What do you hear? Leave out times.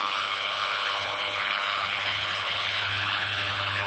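Ultrasonic cleaner bath running, a steady loud buzz with a hiss over it, as it sonicates carbon nanotubes dispersed in epoxy resin.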